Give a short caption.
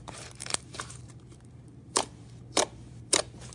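Slime being squeezed and pressed by hand.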